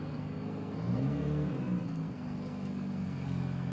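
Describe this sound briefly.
Nissan Skyline GT-R R34's twin-turbo inline-six (RB26DETT) idling steadily.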